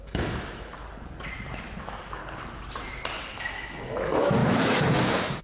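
Table tennis rally: the ball clicks sharply, again and again, off the paddles and the table in a fast exchange. About three and a half seconds in comes a loud burst of spectator cheering and applause lasting about a second and a half, cut off abruptly.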